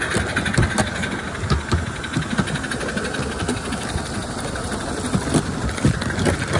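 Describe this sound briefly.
Roundhouse Jennie miniature live-steam locomotive running with a steady hiss of steam and rapid exhaust chuffing, heard from the wagon it hauls. Its wheels and the wagon's wheels click and rattle continuously over the garden-railway track.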